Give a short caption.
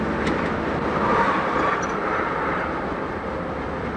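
Street trams with trailer cars running past close by on street track, a steady rumble of steel wheels on rail.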